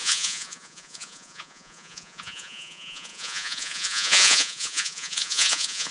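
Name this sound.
rustling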